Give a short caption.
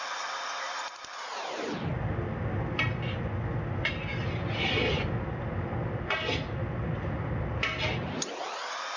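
Marinated chicken and vegetables frying in a wok over a gas flame, with a metal skimmer scraping and clicking against the pan as they are stirred.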